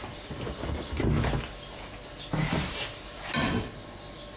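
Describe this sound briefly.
Scattered knocks, light clatters and rustles of things being handled around a gas hob and a nonstick frying pan.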